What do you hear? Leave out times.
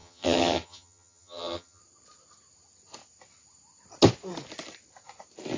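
Oil palm harvesting at the tree.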